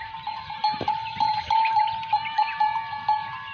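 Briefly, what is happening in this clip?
Animal bells clinking irregularly at two pitches, a lower bell and a higher one, as grazing livestock move and feed.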